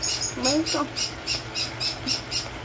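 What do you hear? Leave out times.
Pet parrot chirping over and over.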